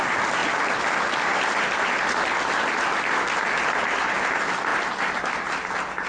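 Audience applauding: many hands clapping in a dense, even patter that tapers off and stops just before the end.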